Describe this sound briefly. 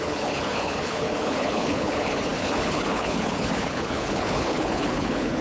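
Autorack freight cars rolling past close by: a steady rumble and rattle of steel wheels on the rails, with a quick clickety-clack as the wheels cross rail joints.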